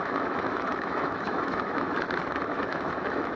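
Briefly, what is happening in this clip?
Bicycle rolling steadily on wet pavement: a continuous rushing road and tyre noise, with scattered sharp clicks and knocks throughout.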